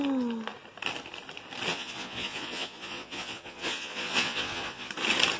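Plastic packaging crinkling in irregular bursts as it is handled, after a brief word from a woman's voice at the start.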